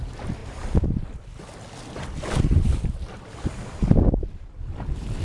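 Wind buffeting the microphone in gusts, swelling several times, with water rushing along the hull of a small sailboat under sail.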